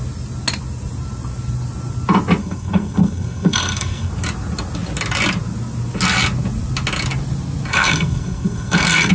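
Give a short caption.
Hand socket ratchet backing out a skid plate bolt.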